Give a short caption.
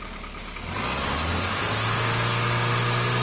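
Off-road Daihatsu Rocky's engine revving up and down again and again as it pushes through deep mud and slush, with churning and splashing under the tyres.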